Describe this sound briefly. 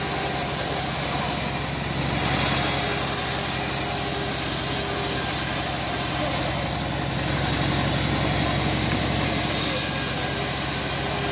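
Homemade bandsaw mill running with a steady drone while its band blade saws teak heartwood into beams.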